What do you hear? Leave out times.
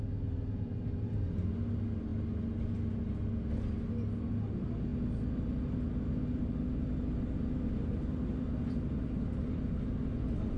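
Cabin sound of a MAZ-203.945 city bus under way: its Weichai WP7NG natural-gas engine runs steadily with a low hum over road and tyre noise.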